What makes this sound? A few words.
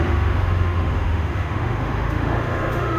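background noise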